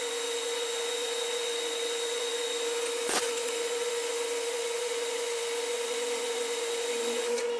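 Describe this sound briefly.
Metal lathe running while turning a slender brass rod: a steady whine of fixed tones over a hiss.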